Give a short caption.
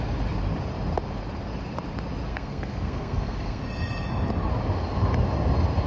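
Articulated street trams running on street track through curves, with the wheels rumbling on the rails and some squeal, amid city traffic noise.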